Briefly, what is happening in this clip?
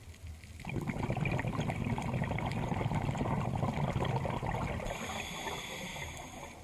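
A scuba diver breathing through a regulator underwater.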